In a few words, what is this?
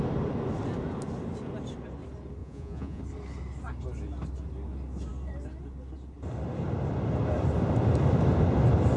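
train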